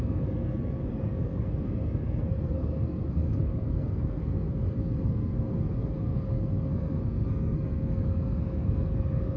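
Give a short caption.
Airliner's underwing turbofan jet engines heard from inside the passenger cabin during the climb after takeoff: a steady deep rumble with one constant tone held above it.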